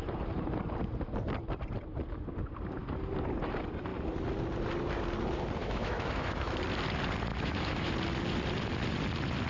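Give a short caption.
Car engine revving up and down as it is driven hard through an autocross course, its pitch rising and falling with the turns, under heavy wind noise on an outside-mounted microphone.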